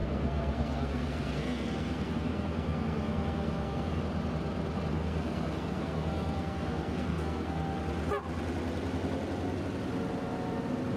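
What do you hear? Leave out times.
Two ex-VR S class streamliner diesel-electric locomotives, each with an EMD 16-567C two-stroke V16, working hard as they pull a loaded grain train away from a stand. They howl, and the engine whine climbs in pitch as they notch up and draw past close by.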